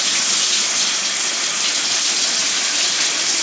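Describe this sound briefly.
Shower water running steadily and splashing as a man leans into the spray to wet his hair, with faint scattered spatters.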